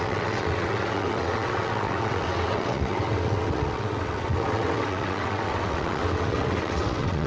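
SDLG 6225 crawler excavator's diesel engine running steadily while the machine digs and swings, with a few uneven surges in level near the end.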